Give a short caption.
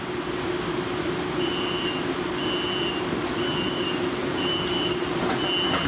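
Inside a Siemens S70 light-rail car: a steady electrical hum while the train stands at the platform.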